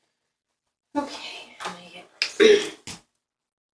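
Speech only: a person talking briefly, ending with a clear "thank you".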